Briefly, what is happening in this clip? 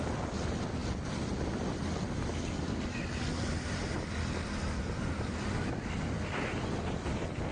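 Wind buffeting the microphone of a moving motorcycle at speed, a steady rushing noise, with a low, steady engine hum underneath.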